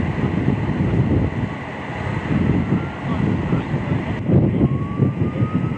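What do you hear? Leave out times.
Wind rumbling on the microphone over a faint steady high whine.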